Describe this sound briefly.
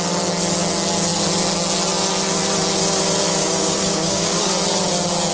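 DJI Inspire 1 quadcopter flying close by: the steady buzz of its four electric motors and propellers, the pitch sliding up and down as the motors change speed to manoeuvre.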